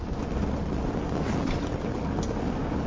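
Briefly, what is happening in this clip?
Steady low rumble of a boat's engine.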